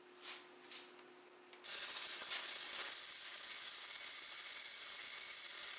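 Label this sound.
welder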